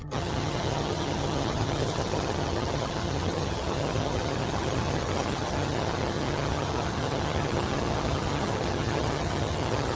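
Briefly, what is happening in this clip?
Steady rushing noise of torrential water.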